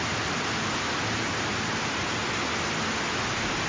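Loud, steady hiss of noise like static, even across all pitches and unchanging, with no clicks in it.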